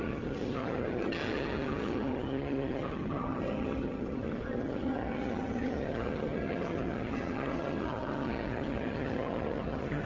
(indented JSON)
{
  "title": "Utena, Lithuania, vaccination centre",
  "date": "2021-05-05 09:05:00",
  "description": "just got Pfizer vaccine. and sitting required 10 minutes after the injection, I push \"rec\" on my recorder. ambience of local vaccination centre. large sport hall.",
  "latitude": "55.50",
  "longitude": "25.60",
  "altitude": "111",
  "timezone": "Europe/Vilnius"
}